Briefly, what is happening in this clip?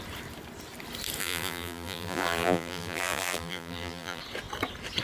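Someone biting into and chewing a burger.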